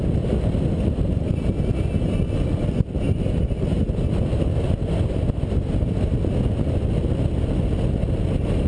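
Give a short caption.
Touring motorcycle cruising at highway speed: a steady, heavy rush of wind on the microphone over the engine's low drone.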